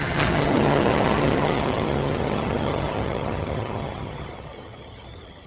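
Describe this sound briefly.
Film soundtrack of a glacier calving, played over a hall's loudspeakers.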